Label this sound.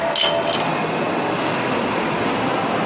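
machinery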